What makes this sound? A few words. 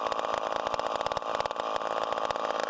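chainsaw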